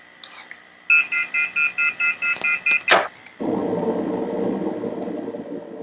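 Telephone off-hook warning tone heard from a white trimline phone's handset: a shrill multi-tone beeping pulsing about five times a second for about two seconds, the signal that the line has been left off the hook. It ends in a loud clack as the handset is hung up on its base, followed by a low hissing rumble that fades out.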